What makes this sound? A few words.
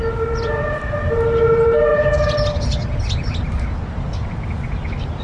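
siren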